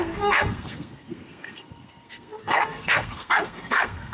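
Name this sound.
dog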